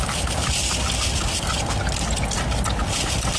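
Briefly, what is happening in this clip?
Water poured from a plastic bottle into a plastic dog bowl, over a steady low rumble of wind on the microphone.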